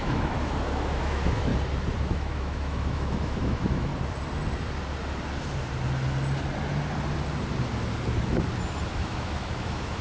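Street traffic: a steady low engine rumble from vehicles on the road, its hum shifting pitch about five and a half seconds in, with one brief knock near the end.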